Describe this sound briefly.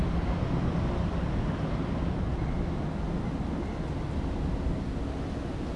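Road traffic passing on a city street.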